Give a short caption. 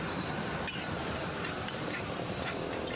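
Tomato masala frying in oil on a flat iron griddle, with a metal spatula scraping and mashing across the plate and several sharp clanks where it strikes the griddle.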